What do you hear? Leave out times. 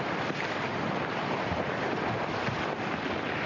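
Rock blasting in an open-pit quartz quarry.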